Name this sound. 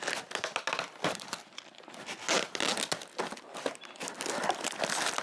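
packaging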